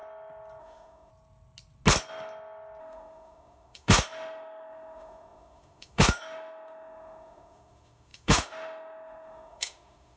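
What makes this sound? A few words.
gunshot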